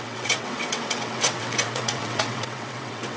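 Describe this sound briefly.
Hand screwdriver driving screws into the nut plates of a metal aircraft landing light assembly.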